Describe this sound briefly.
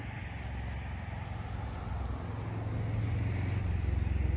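A car passing on the nearby street.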